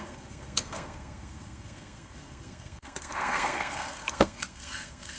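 Light clicks and knocks of a metal pan and dishes being handled, with a sharp knock about four seconds in.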